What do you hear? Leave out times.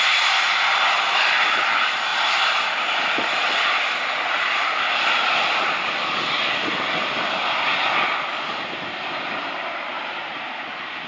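Business jet's engines spooling up to takeoff power with a rising whine.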